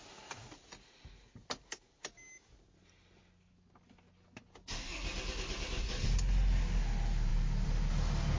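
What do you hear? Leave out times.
Mercedes OM648 3.2-litre inline-six diesel, newly swapped into the car, on its first start: after a few light clicks and a short beep.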